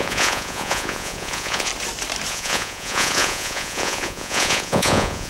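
Newspaper rustling as it is picked up and shaken open, in scattered crackles with two louder rustles about four and a half seconds in, along with faint movement at a room door.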